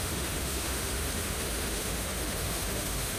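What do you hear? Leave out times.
Heavy rain pouring steadily onto pavement and parked cars.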